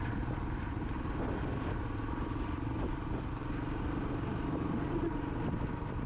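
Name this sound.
motorcycle engine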